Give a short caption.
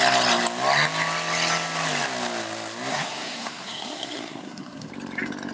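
Chainsaw running loud while cutting wood, its pitch dipping and recovering a few times.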